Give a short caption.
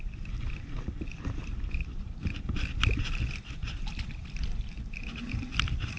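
Spinning reel being cranked to bring in a hooked bluegill.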